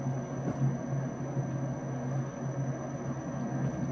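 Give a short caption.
Metal lathe running under power, its spindle turning a worm shaft during a very light screwcutting pass on the worm's flank: a steady mechanical hum with a thin high whine.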